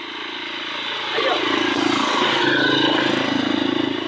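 A motor vehicle passing on the road, its engine and tyre noise growing louder to about two and a half seconds in, then fading away. A single sharp click about one and a half seconds in.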